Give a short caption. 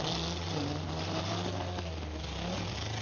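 Demolition derby car's engine heard from inside the cab.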